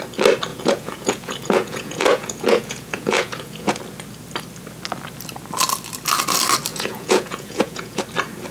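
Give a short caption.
Close-miked eating of fried chicken drumsticks.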